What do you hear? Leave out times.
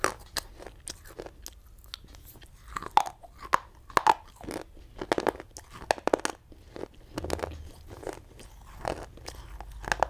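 Close-miked crunching and chewing of a brittle white chalk-like stick in the mouth.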